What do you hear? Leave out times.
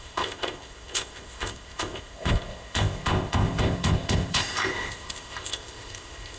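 Ratchet wrench clicking as it turns the tie-rod end castle nut at a Toyota Prado 78's steering knuckle arm, backed off to line up the cotter-pin hole. Scattered single clicks.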